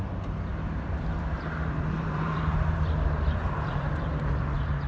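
A motor vehicle engine running steadily, a low hum that swells for a couple of seconds in the middle, with a few faint ticks of small parts being handled.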